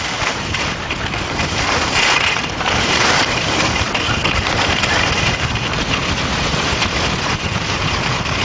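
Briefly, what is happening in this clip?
Wind buffeting the camera microphone and skis hissing on packed snow during a downhill run.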